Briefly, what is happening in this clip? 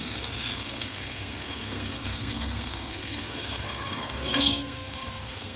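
Brinjal slices sizzling in a little oil in a steel frying pan, a steady high hiss, while the slices are turned over by hand.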